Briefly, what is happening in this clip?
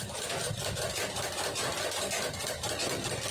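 Black Sandeep domestic sewing machine stitching through woven plastic rice-sack fabric.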